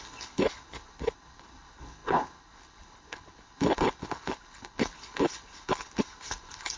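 Felt-tip nib of a Stampin' Blends alcohol marker rubbing back and forth on cardstock, faint scratchy strokes as the ink is blended over the same patch. A single sharp click a little under two and a half seconds in.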